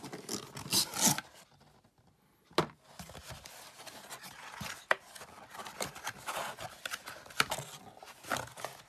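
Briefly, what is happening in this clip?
Cardboard shipping box being opened by hand: tearing, rustling and scraping of cardboard and tape, with a few sharp snaps, as a boxed phone is slid out of its cardboard insert.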